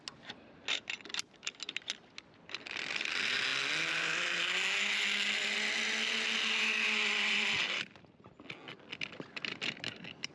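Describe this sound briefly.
Metal clinking and clicking as carabiners and a zip-line pulley trolley are handled and clipped onto the steel cable.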